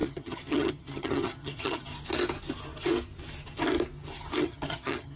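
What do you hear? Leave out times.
Hard ice being chewed.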